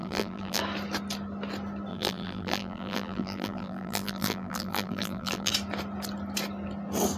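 Close-miked eating sounds: fingers mixing rice and scraping on steel plates, plus chewing. A quick run of small clicks and smacks, with a louder cluster about six and a half seconds in, over a steady low hum.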